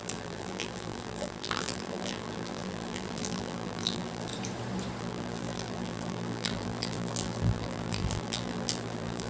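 Wet, close-miked eating sounds from a garlic butter seafood boil: scattered sharp clicks and squishy, dripping noises of saucy seafood being handled and eaten, over a steady low hum.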